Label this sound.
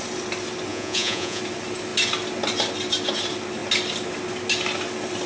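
wok frying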